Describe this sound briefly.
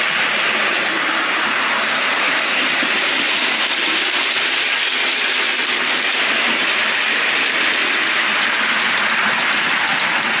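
Train running on rails: a steady rolling rumble and clatter of wheels on track.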